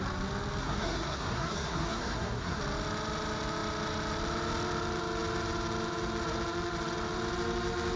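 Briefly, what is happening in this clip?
Mini FPV quadcopter's electric motors and propellers whining in flight, recorded by its onboard camera. Several tones move together.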